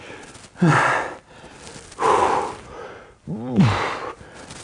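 A man's heavy, breathy exhales of exertion during a dead bug core exercise, three of them about a second apart; the last is voiced like a grunting sigh.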